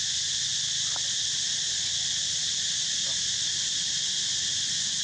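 Insect chorus, a loud steady high-pitched buzz.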